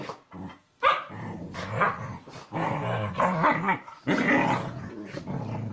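A Eurohound puppy and a Nova Scotia Duck Tolling Retriever play-fighting, growling and barking in a string of short bursts about a second apart. It sounds fierce but is play.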